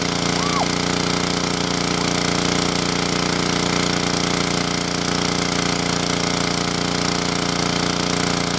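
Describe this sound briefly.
A small engine running steadily at constant speed.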